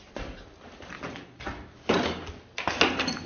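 Irregular scuffs and crunches of footsteps on a gritty, debris-strewn floor, the loudest about two seconds in and again about a second later.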